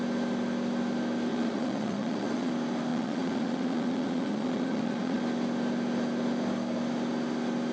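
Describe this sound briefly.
Leaf blower running steadily, loud and close, with one unchanging engine pitch and the rush of blown air, heard from a camera mounted on the blower itself.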